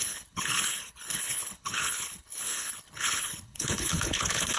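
Hand saw cutting through a dead snag's trunk in steady back-and-forth strokes, about six of them. About three and a half seconds in, a louder, rapid crackling of splintering wood takes over as the cut trunk starts to break.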